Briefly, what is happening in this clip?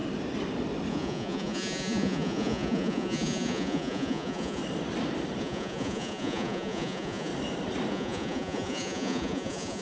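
New York City Subway train running past on the far track: a heavy rumble of wheels and cars with clacks over rail joints and a thin, high wheel squeal.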